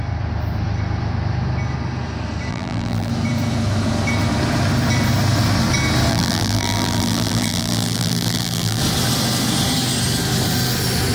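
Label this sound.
freight train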